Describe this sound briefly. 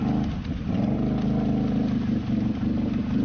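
Can-Am Renegade ATV's V-twin engine revved hard while the quad sits buried in deep mud.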